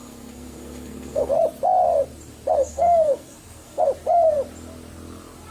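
Spotted dove cooing: three phrases a little over a second apart, each a short note followed by a longer, arching coo.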